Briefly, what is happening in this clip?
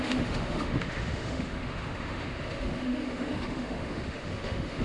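Mountain bike riding rough dirt singletrack: tyre noise on dirt, frequent short knocks and rattles from the bike over bumps, and wind on the microphone, over a steady low hum.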